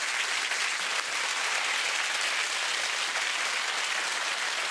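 Studio audience applauding steadily, dense clapping throughout.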